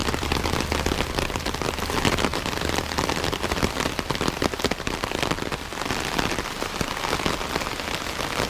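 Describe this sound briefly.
Heavy rain.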